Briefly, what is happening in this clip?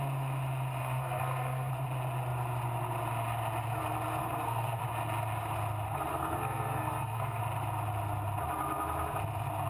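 Mallock Mk8B race car's engine running hard throughout.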